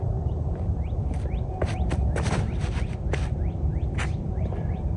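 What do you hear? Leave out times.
Low wind noise on the microphone with faint, repeated bird chirps, and a few scuffs and footfalls on the concrete tee pad as a disc golfer runs up and throws a disc.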